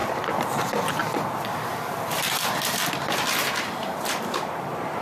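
Medicine vials and small cardboard boxes being handled in a plastic storage tray: a few sharp clinks and taps, with brief rustling about two and a half seconds in.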